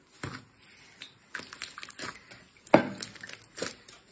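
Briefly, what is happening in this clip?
Slime being pressed, squeezed and kneaded by hand, giving wet squelches and many short pops and clicks.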